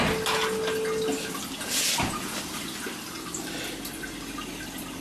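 A sharp metallic knock a moment in and a smaller one just after, then a soft scrape and click about two seconds in: a metal spoon and the metal baking tin as cut rounds of sponge cake are prised out.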